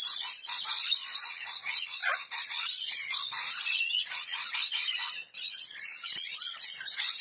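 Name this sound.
lorikeet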